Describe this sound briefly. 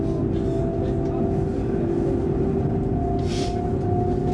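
Inside an X10 commuter train pulling away from a station.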